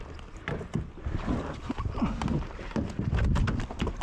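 Irregular knocks and thumps as a landing net holding a freshly caught red snapper is handled on a boat deck.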